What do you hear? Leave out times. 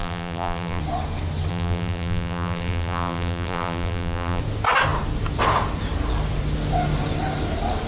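Small birds chirping in runs of quick notes over a steady high insect drone.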